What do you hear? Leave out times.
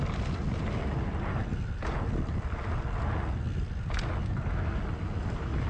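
Wind buffeting the microphone of a mountain bike rider's camera at speed, over the noise of the bike's tyres on a dry, crumbly dirt trail, with frequent short clatters as the bike runs over bumps.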